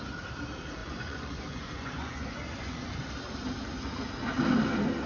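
Steady hiss of an artificial rain shower, water falling like real rain, with a brief louder swell about four and a half seconds in.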